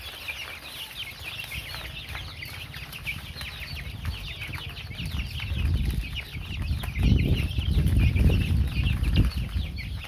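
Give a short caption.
A flock of young chicks peeping constantly in quick, high chirps as they feed.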